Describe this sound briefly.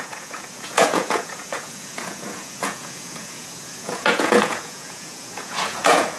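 Skateboard deck and wheels clacking on concrete.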